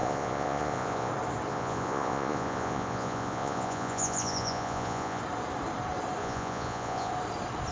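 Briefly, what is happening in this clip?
Steady rumbling background noise.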